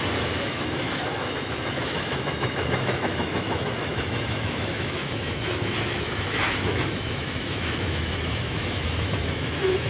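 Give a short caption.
Intermodal container freight train's wagons rolling past, a steady rumble of steel wheels on rail with scattered sharp clicks from the wheels.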